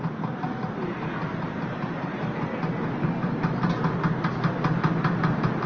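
Street bucket drumming on plastic buckets, a run of quick, even strokes that grows louder about halfway in, over steady city traffic noise.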